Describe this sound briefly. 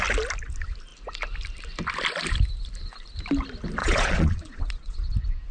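Kayak paddle strokes: the paddle blade dipping and pulling through calm lake water.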